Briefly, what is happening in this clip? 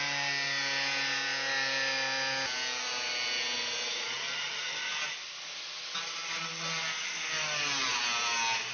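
Makita angle grinder with a thin cut-off disc cutting through rusted sheet steel of a car's rear wheel arch: a loud, steady whine whose pitch shifts as the disc bites and eases.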